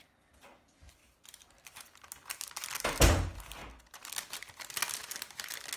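Crinkling and crackling of a clear plastic sheet of stick-on gems being picked up and flexed in the hands, with a loud rustle and thump a little past the middle.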